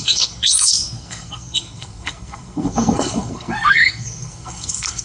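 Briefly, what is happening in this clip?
Infant macaque screaming: a long run of rapid, high-pitched shrieks.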